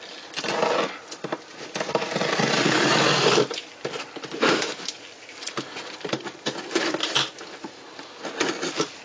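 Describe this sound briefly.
A cardboard shipping box being unpacked.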